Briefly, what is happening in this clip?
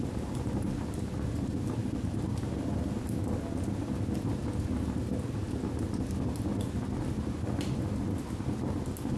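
Split firewood logs burning in a fireplace: irregular crackles and pops over a low, steady rush of the flames.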